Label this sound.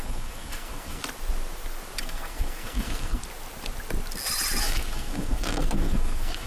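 fish splash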